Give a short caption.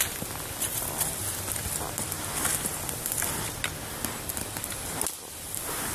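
Small fire of damp twigs crackling, with scattered sharp pops and clicks over a faint hiss, and the light rustle of sticks being handled and added.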